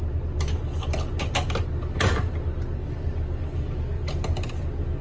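Light plastic clicks and taps as a plastic tumbler is fitted onto an ihave wall-mounted toothbrush holder, with one sharp, louder click about two seconds in.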